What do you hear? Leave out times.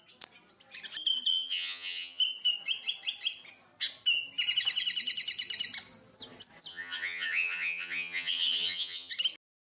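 Sooty-headed bulbul (kutilang) calling close up: long runs of rapid, short chattering notes in bursts with brief pauses.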